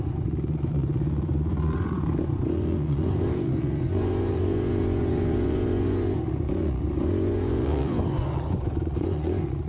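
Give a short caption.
Honda CRF250X four-stroke single-cylinder dirt bike engine under way, its revs rising and falling over and over as the throttle is worked, with the bike rattling over rough ground.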